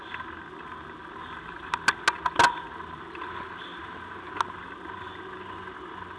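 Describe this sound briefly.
Steady muffled drone of a mountain bike rolling on asphalt, heard through a bike-mounted camera, broken by a few sharp clicks and rattles.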